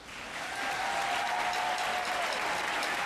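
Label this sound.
applause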